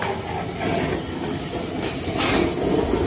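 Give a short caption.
Pot of venison stew at a rolling boil, bubbling steadily with a few faint pops.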